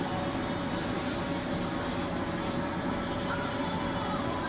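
Airbrush spraying paint onto a balsa fishing lure: a steady hiss of air over a steady low hum.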